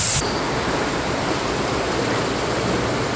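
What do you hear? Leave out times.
Heavy rain and floodwater.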